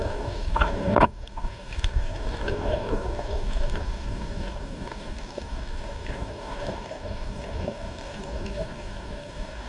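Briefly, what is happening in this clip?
Muffled underwater sound through a GoPro's waterproof housing.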